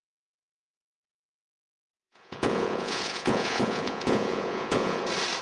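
Fireworks: after about two seconds of silence, a dense crackle sets in, with five sharp bangs over the next two and a half seconds.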